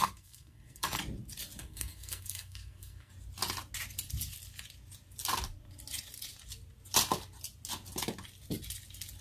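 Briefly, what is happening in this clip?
Aluminium hair-colouring foils crinkling and rustling in short, irregular crackles as they are unfolded and pulled out of dyed hair.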